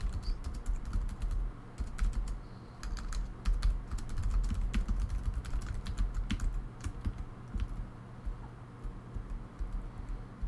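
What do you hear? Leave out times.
Typing on a computer keyboard.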